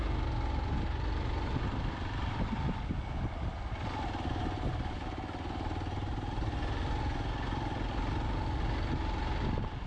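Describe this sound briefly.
Motorcycle engine running while riding along a rough off-road track, with a continuous low rumble.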